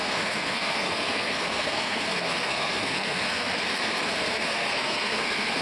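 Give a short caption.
A small waterfall spilling over boulders: a steady, unbroken rush of water.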